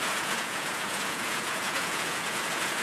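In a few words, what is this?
rain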